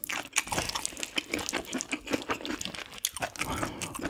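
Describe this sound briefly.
A person chewing mouthfuls of spicy fried rice, crunching steadily and irregularly.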